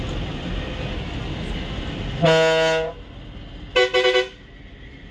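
Vehicle horns sounding over a bus's engine and road noise heard from the driver's cabin. One long, low horn blast about halfway through, then about a second later three quick, higher-pitched toots.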